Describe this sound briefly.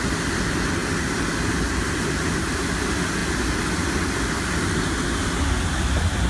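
Aircraft ground air-conditioning unit running, blowing a steady rush of conditioned air out of its duct hose.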